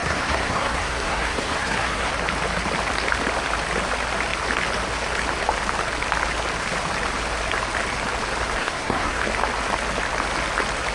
Śródmieście Północne, Warszawa - Fontanna Palac Mlodziezy
Fontanna Palac Mlodziezy w Pałac Kultury i Nauki, Warszawa